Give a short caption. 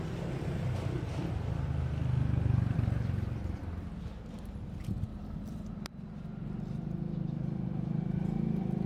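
A motor engine running steadily nearby, its hum swelling and easing off, with a few sharp clicks.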